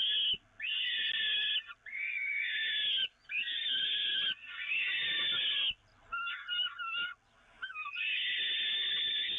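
Peregrine falcon chicks begging for food with harsh, drawn-out screams, each about a second long, repeated one after another with short breaks.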